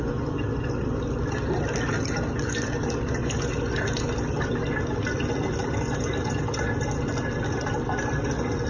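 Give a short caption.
Cooled imperial stout wort trickling and dripping through a mesh strainer and plastic funnel into a one-gallon glass jug, with fine crackly drips over a steady low hum.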